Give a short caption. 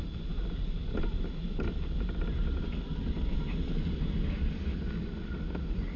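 Wheeled luge cart rolling down a concrete track: a steady low rumble of its wheels on the concrete.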